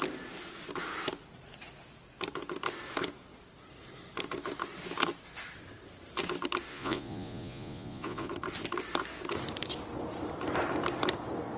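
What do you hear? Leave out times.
Scattered light knocks, clicks and rustles of a handheld camera being carried about and handled.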